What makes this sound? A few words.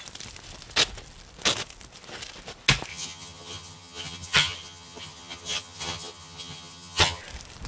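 axe chopping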